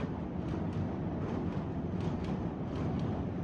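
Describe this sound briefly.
Passenger train cars rolling across a steel truss railway bridge.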